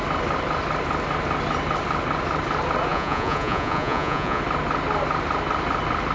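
A fire engine running steadily as it supplies water to the hose lines, with a constant high whine over the engine.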